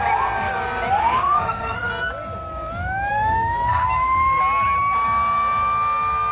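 Fire truck sirens wailing, more than one at once, over the low rumble of engines. One siren's pitch slowly falls and then climbs back up from about three seconds in, while another sweeps quickly upward about a second in.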